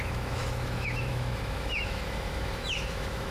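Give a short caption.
Many short, falling bird chirps over a steady low rumble, with a few faint clicks.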